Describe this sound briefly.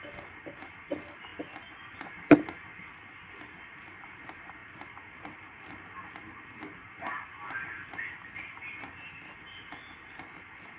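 Homebrew 40-metre SDR receiver in lower sideband being tuned up the band: a steady hiss of band noise held to the narrow voice passband, with brief garbled snatches of off-tune single-sideband signals.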